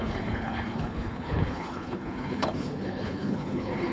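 A steady engine hum from another machine, not this car, under wind noise on the microphone, with a soft thump at the start and another about one and a half seconds in, and a sharp click about two and a half seconds in.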